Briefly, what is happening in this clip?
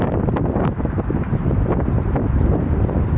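CSX diesel freight locomotives moving at a crawl, their engines giving a steady low rumble.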